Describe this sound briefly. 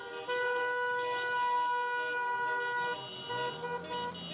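Many car horns honking together in long, overlapping held blasts as a line of cars drives past.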